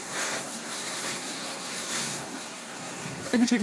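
Golden retriever rolling and rubbing on its back in dry sand, with a few soft rustling scrapes as it squirms.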